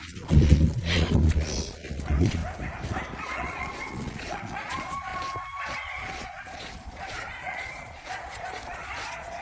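A chorus of distant coyotes howling, several long held notes at different pitches overlapping, with yips. Loud low rumble about half a second in, lasting around two seconds.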